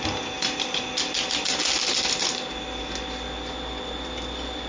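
Foil spice sachet being tapped and shaken out over a plate: a quick run of light, crinkly clicks lasting about two seconds, then only a faint steady hum.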